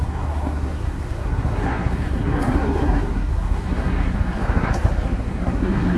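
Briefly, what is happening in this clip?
A steady low mechanical hum throughout, with a few light clicks and faint scratching as a utility knife scores a plastic car diffuser.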